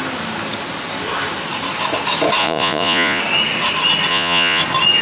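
A knife scraping and cutting into a catfish's firm body on a cutting surface, with a few short scratchy strokes about one and a half to two and a half seconds in.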